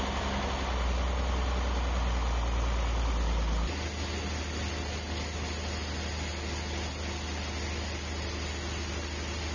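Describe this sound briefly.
Stationary engine that drives a band sawmill, running steadily with a low hum.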